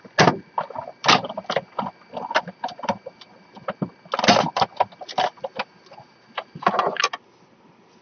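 Sizzix Big Shot die-cutting and embossing machine cranked by hand, an embossing folder between cutting pads rolling through: an irregular run of plastic clicks and creaks with a few louder knocks, stopping about seven seconds in.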